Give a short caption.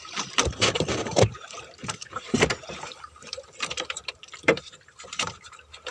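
Irregular knocks, clatter and rustling as a fisherman handles a handline spool and gear in a small wooden fishing boat, with occasional thumps against the hull.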